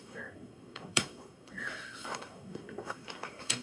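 Scissors snipping the thin plastic ties that hold a Barbie doll in its packaging: a few faint, scattered clicks, the sharpest about a second in, with more near the end.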